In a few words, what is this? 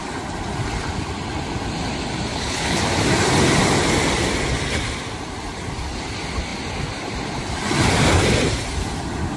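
ocean waves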